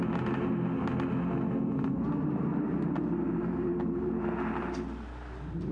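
Old phonograph record spinning: a steady low droning hum with scattered clicks of surface crackle, dipping slightly about five seconds in.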